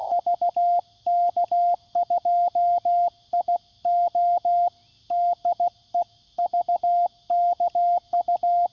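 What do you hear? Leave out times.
QCX-mini CW transceiver's sidetone from a small speaker, keying Morse code at about 16 words per minute in one clean, steady pitch.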